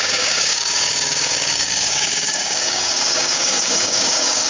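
Cordless drill spinning a hole saw that cuts through fiber-cement (HardiePlank) siding: a steady, continuous run with a high whine over the noise of the cut.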